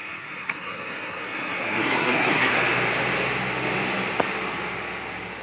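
A motor vehicle passing by: engine and road noise swell over a couple of seconds, hold, then fade away, over a low steady hum. A short sharp tick near the start and another about four seconds in.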